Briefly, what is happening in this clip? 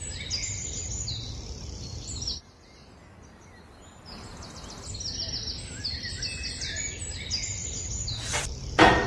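Many small birds chirping and trilling over a low, steady outdoor rumble.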